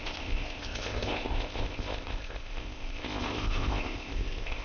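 Mountain bike rolling along a dirt trail: tyre noise with many small clicks and rattles from the chain and frame, under a steady low wind rumble on the camera microphone.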